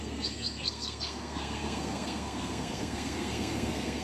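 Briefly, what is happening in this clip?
Small waves washing steadily on a lakeshore, with birds chirping in short bursts of quick high notes several times.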